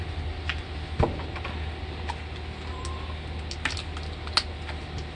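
A few light plastic clicks and snaps as the cap and seal are worked off a new plastic jug of chainsaw bar oil, the sharpest about a second in, over a steady low hum.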